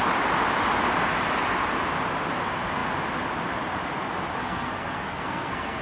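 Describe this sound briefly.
Jet engines of an Airbus A330-300 (Rolls-Royce Trent 700 turbofans) running as the airliner moves on the runway: a steady, even rush of jet noise.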